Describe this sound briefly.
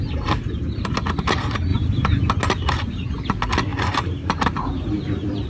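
Metal socket wrench clicking and clinking on a bolt as it is tightened through a plastic motorcycle fairing panel, in short irregular taps.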